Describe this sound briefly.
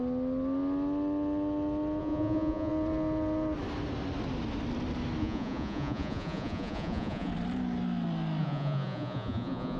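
Motorcycle engine heard onboard at full throttle on a racing circuit, climbing in pitch through the gears with a sudden drop at each upshift.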